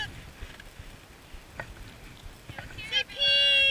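A young child's high voice close to the microphone: a few words right at the start, then about three seconds in a short vocal burst followed by a high, steady held call of under a second, the loudest sound here. In between it is fairly quiet, with a couple of faint clicks.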